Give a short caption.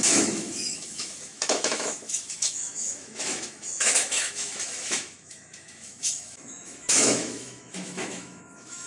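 Sheet-steel cabinet panels being struck to knock them together during assembly.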